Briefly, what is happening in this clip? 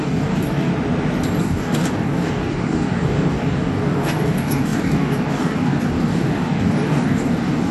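Steady loud hum of an indoor shooting range's ventilation.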